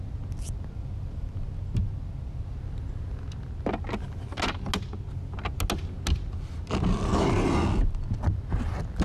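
Handling of wooden display cases: several sharp clicks and knocks about halfway through, then a scraping sound lasting about a second and a fainter one near the end.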